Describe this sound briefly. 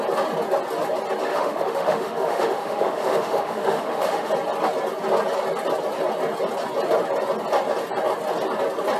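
Upright cycle ergometer whirring steadily as it is pedalled at a constant 150 W load.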